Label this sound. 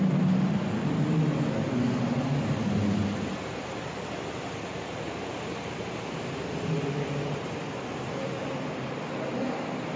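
chanting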